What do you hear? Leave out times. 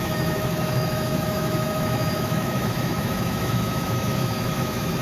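Helicopter engine and rotor running steadily, heard from inside the cabin: a dense low drone with a steady high whine over it.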